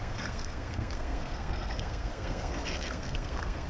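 Steady rush of river rapids water, with scattered short clicks and small splashes, a cluster of them about three seconds in.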